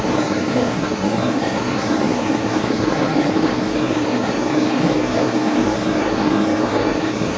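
Steady hum and whir of running workshop machinery, with a few faint steady tones over it.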